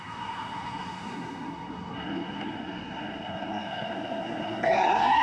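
Fire engine pulling out of its station with its engine running. About four seconds in, its siren starts and winds up loudly, rising in pitch.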